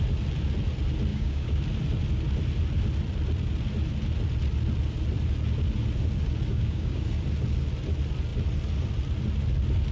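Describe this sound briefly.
A car driving on a wet road in the rain: a steady low rumble of road and engine noise with an even hiss of tyres and rain on wet pavement.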